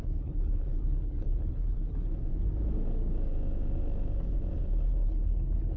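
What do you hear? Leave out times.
Car heard from inside the cabin while being driven slowly: a steady low rumble of engine and road noise, with a faint engine tone that rises and falls in pitch.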